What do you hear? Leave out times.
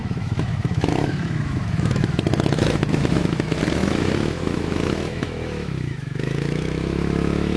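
Trials motorcycle engine running under changing throttle as the bike climbs over obstacles, with clatter and knocks from the chassis and the ground.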